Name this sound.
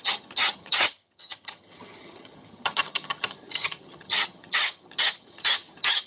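power driver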